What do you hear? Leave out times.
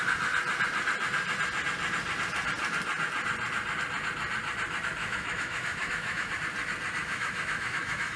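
N scale model trains running on the layout's track: a steady whir of small motors and wheels on rails, slowly fading.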